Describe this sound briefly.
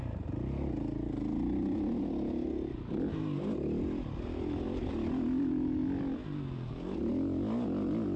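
Motocross bike engine being ridden hard, heard from on board.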